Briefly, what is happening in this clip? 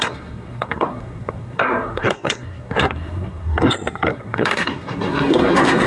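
Metal latches and lever lock handle of a box truck's rear door being worked by hand: a string of sharp metallic clicks and clanks.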